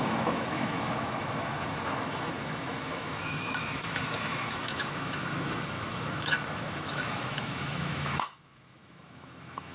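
Caulking gun pressing silicone from a cartridge, with a few small clicks of the trigger. Near the end comes one sharp click as the gun is decompressed so the silicone stops flowing.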